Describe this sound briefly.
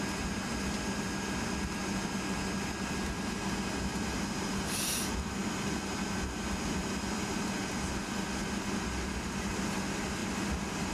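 Cabin noise of a Boeing 757-200 taxiing with its Pratt & Whitney PW2037 engines at idle: a steady hum over a low rumble, with faint high whines.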